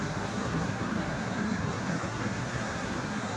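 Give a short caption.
Rushing, foaming river water over rapids, a steady even rush.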